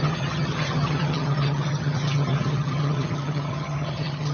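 An engine idling steadily with a low, even throb.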